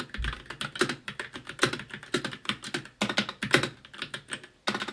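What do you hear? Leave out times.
Keychron K6 mechanical keyboard with Gateron G Pro Red linear switches being typed on quickly: a dense, continuous run of keystroke clacks, broken by a couple of brief pauses.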